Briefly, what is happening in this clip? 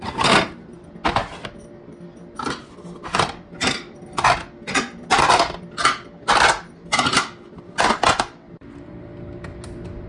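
Ceramic plates and dishes clinking and clattering against each other as a dishwasher is unloaded and the plates are stacked on a shelf.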